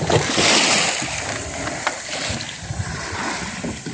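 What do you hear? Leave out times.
Water rushing and splashing along the hull of a small wooden sailboat under way in choppy water.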